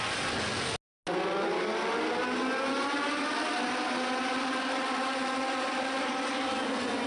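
A pack of Legend race cars running together, their small motorcycle engines revving in a steady overlapping drone that rises and falls. About a second in, the sound cuts out completely for a moment.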